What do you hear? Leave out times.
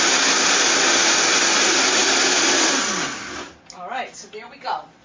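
Countertop blender running steadily at high speed, blending a thick oat, banana and date pancake batter.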